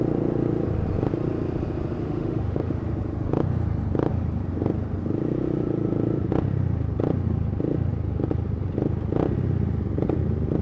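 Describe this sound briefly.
Motorcycle engine heard from the rider's own upgraded Yamaha Vixion, a single-cylinder, running steadily while riding in a group of motorcycles.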